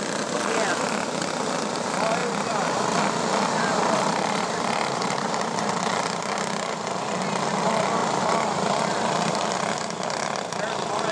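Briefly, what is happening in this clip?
A pack of flathead-engine racing go-karts running laps of a dirt oval, several small engines overlapping, their pitches rising and falling as they pass through the turns.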